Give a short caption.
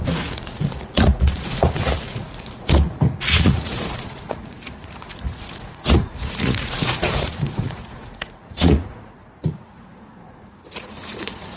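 Fluffy slime being squeezed, stretched and folded by hand, making irregular sticky clicks and crackles, with a few sharper knocks.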